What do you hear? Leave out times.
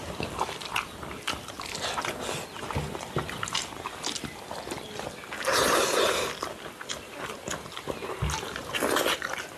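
Two people eating rice and fish curry by hand from steel plates: chewing and biting sounds with scattered small clicks of fingers working the rice on the plates.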